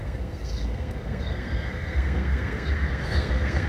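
Outdoor ambience: a steady low rumble with several short, high bird chirps scattered over it.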